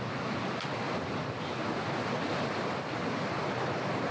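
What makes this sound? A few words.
ambient noise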